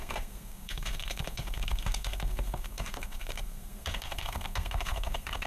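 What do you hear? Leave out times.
Fast typing on HHKB Professional 2 Type-S keyboards with silenced Topre switches.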